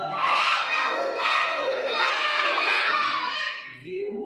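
Many young children shouting together for about three and a half seconds, then breaking off, after which a single voice speaks again.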